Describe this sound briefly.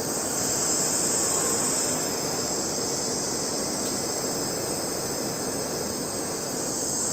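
Handheld gas torch hissing steadily as its flame melts a plastic doll.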